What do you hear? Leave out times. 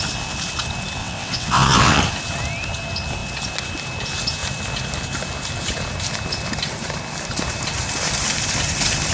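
Horse's hooves on soft dirt as it is ridden around a pen.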